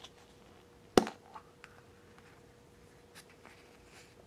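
Plastic surprise egg snapped open, one sharp click about a second in, then a few light ticks and rustles of the plastic halves being handled.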